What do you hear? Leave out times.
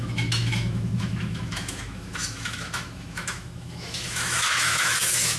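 Tyco slot car running on its plastic track.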